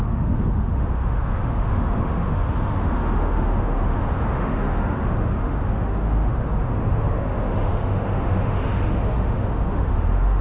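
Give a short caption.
Steady road noise of a car driving.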